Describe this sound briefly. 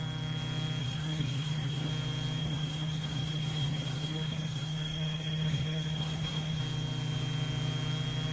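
Six Sunnysky V3508 580Kv brushless motors of an FY690 hexacopter spinning their propellers in a hover: a steady, loud drone with a thin high whine on top, heard from the camera mounted on the frame.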